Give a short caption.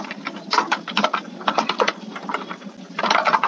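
Computer keyboard typing in quick runs of keystrokes, broken by several short pauses.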